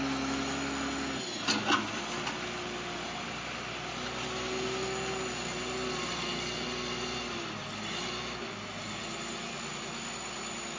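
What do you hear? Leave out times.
Komatsu WA320 wheel loader's diesel engine running and revving as it works the beet pile, with a high whine that climbs and falls as the revs rise.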